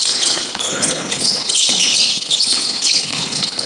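A basketball being dribbled on a hardwood gym floor, bouncing at irregular intervals, with rubber-soled basketball shoes squeaking in short high-pitched chirps as players cut and defend.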